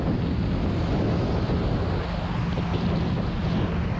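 Wind rushing over the microphone on a moving motorcycle at cruising speed, with the TVS Apache RR310's single-cylinder engine running steadily underneath.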